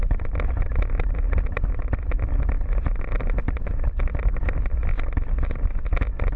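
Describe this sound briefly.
Motor and gears of a radio-controlled scale truck running steadily over stony ground, heard from a camera mounted on the truck, with many small clicks and crunches from stones under the tyres.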